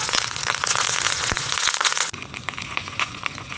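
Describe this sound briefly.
Banana-leaf parcels of fish sizzling and crackling in hot mustard oil in a wok, with many sharp spits.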